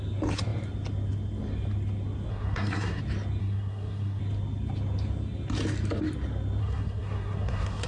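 A few soft, short taps and knocks as sliced potatoes are laid by hand into a glass baking dish of vegetables, over a steady low hum.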